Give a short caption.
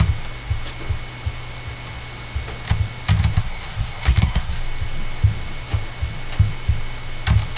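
Scattered clicks of a computer mouse and low thumps of hand and desk handling while cells are selected and the sheet is scrolled, over a steady low electrical hum.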